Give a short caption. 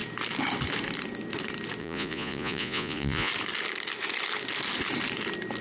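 Clear plastic wrapping crinkling and crackling as it is worked off a PVC figure by hand, in irregular rustles throughout.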